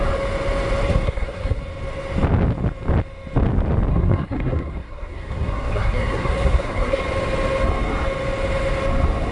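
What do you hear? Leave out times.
Electric go-kart driven by two 48 V, 1,000 W motors running under power, a steady mid-pitched motor whine over wind and tyre rumble.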